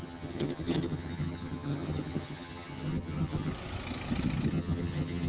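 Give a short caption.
Wind buffeting the microphone of an Insta360 One X2 camera on a moving bicycle, a steady low rumble.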